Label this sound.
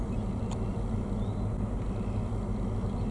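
hum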